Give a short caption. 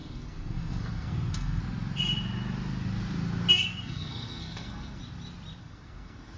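Street traffic: vehicle engines running past with several short horn toots.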